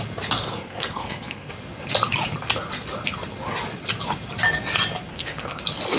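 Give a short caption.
Close-miked chewing and crunching of panipuri: crisp fried puri shells cracking between the teeth, in irregular crunches with several louder ones spread through.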